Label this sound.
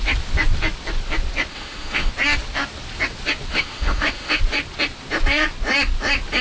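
duck call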